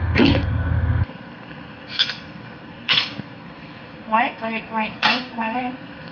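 A sharp click and a low hum that cuts off about a second in, then forks and plates clinking a few times at a dinner table.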